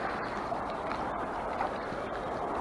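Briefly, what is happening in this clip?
Steady rush of flowing river water, with a few faint small splashes as a hooked nase thrashes at the surface and is lifted out by hand.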